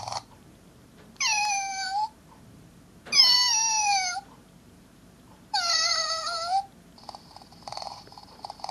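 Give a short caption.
Kitty Surprise plush toy cat's sound unit playing recorded meows, five in all, several of them alike, with a rough purring sound in the gaps between.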